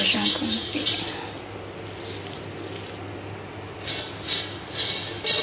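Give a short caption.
Fries being tipped out of a perforated fryer basket onto a paper-lined plate: clattering knocks of the basket against the plate and cookware.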